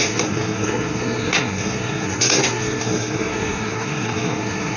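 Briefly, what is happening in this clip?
A metal spoon clinking a few times against a steel bowl and a glass dish as fruit chaat is spooned out, over a steady background hiss.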